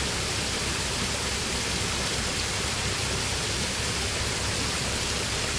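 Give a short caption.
Small waterfall spilling in many thin streams over stacked stone ledges into a shallow pool, a steady, even splashing.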